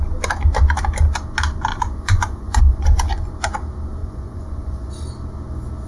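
Computer keyboard typing: a quick run of keystroke clicks for about four seconds, then it stops.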